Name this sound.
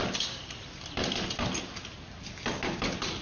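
punching bag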